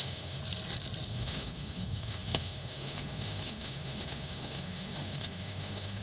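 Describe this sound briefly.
A young bull grazing, cropping and chewing leafy grass with irregular ripping and crunching sounds, over a steady high insect drone.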